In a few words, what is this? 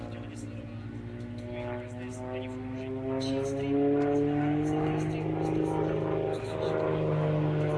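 propeller airplane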